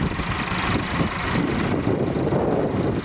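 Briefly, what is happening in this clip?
Diesel tractor engines running steadily under load as they pull ploughs through turf.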